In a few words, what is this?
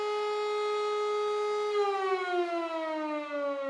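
siren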